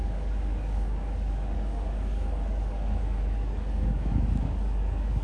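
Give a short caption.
Steady low background rumble of machinery running, holding an even level throughout.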